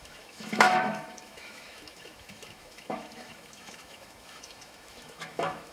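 Split firewood being fed into a steel tent stove: three clunks of wood against the stove, the first and loudest about a second in, with a brief metallic ring. Between them, a fire crackles faintly inside the firebox.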